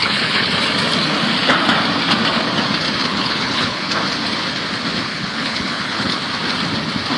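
A flash-flood mud and debris flow moving down a dry riverbed, a steady rushing rumble with scattered small clicks and cracks.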